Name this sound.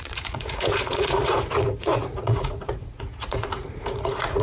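plastic bag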